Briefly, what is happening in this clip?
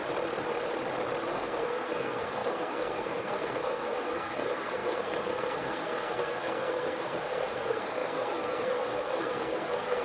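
Metal-turning lathe running under power, turning a metal bar held in its chuck: a steady mechanical drone from the spindle and gearbox with a steady tone running through it.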